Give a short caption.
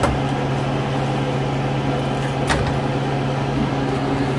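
An egg tapped against the rim of a frying pan to crack it.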